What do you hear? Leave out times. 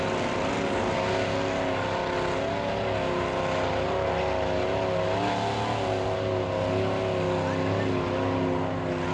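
Mud-bogging pickup truck engine held at high revs, its pitch wavering up and down as the truck plows through a deep mud pit, over a steady wash of splashing mud and water.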